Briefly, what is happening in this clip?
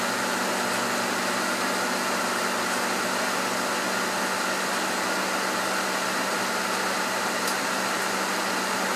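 Steady faint hiss with a faint hum from a running high-frequency solid-state Tesla coil setup, its flame-like arc burning continuously, with a few faint ticks.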